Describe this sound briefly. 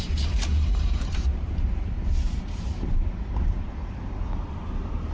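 Low rumble of a truck driving slowly, heard from inside the cab: engine and road noise.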